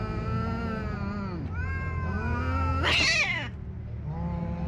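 Two cats in a standoff, yowling: long, wavering, drawn-out caterwauls, one after another. About three seconds in comes a short, loud, harsh screech as they clash, and then another yowl near the end.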